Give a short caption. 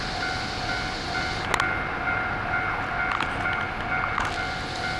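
Japanese railway level-crossing warning bell ringing in a steady repeating ding.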